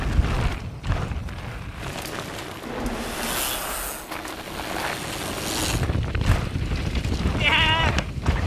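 Mountain bike tyres rolling and rattling fast over a dirt trail, with wind buffeting the helmet-camera microphone. About seven and a half seconds in comes a brief, wavering high whoop.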